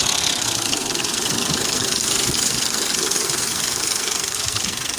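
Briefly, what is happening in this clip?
Fiat tractor's diesel engine running while its front-mounted reaper cuts standing wheat.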